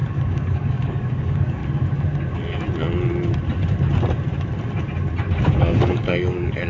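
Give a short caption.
Steady low rumble of a moving bus's engine and tyres heard from inside the cabin at expressway speed, with indistinct voices at times.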